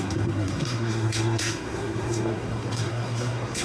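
A few short, sharp clicks of bedside lamp switches being turned on, two about a second in and two near the end, over a steady low hum.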